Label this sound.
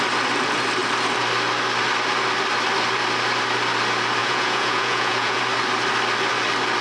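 metal lathe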